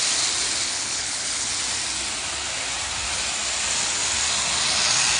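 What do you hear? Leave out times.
Lionel postwar O scale steam locomotive and freight cars running round a loop of track.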